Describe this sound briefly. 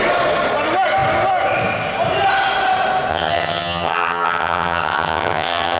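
Basketball bouncing on an indoor court floor during a game, with repeated dribbles and thuds. Indistinct voices call out throughout, echoing in a large gym hall.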